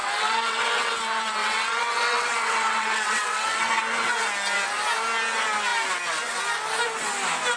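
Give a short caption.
Handheld electric wood planer running continuously and loudly.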